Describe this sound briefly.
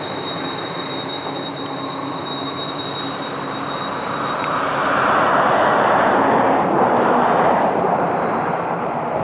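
A long string of loaded tank cars rolls around a tight curve, the wheel flanges giving a steady high-pitched squeal over the rolling rumble of the wheels.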